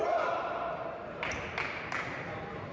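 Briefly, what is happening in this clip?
Volleyballs being hit and bouncing on a hardwood gym floor.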